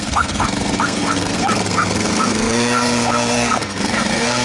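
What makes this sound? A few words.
dog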